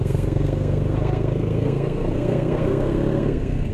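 Motorcycle engine running at steady revs under way, heard from the rider's seat. The steady engine note breaks off and changes about three and a half seconds in.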